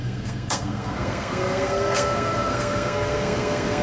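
A key switch clicks, then the diode laser hair removal machine's cooling fans start up: a hum that rises in pitch and settles into a steady tone as the machine powers on.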